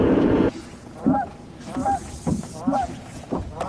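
Geese honking repeatedly, about one call a second. Before them comes a steady rush of wind noise that cuts off suddenly under a second in.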